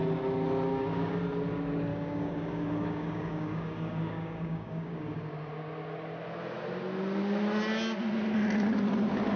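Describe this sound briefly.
Zytek V8 of the MG-AR1 Furore race car, first running at a steady note as the car pulls away and fades.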